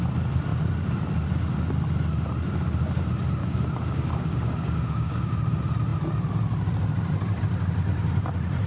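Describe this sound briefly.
Motorcycle engine running steadily while riding along a rough village road, with road and wind noise.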